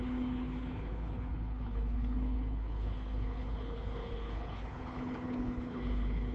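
Hyundai R140LC-9 crawler excavator's diesel engine running under load while its hydraulics dig, swing and dump sand. The steady drone swells and eases in waves as the arm works.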